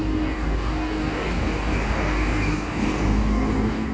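City bus's diesel engine running close by in street traffic: a deep steady rumble that grows loudest about three seconds in, over general road noise.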